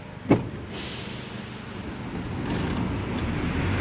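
A single sharp clunk, then the rumble of a vintage electric tram moving off, growing steadily louder.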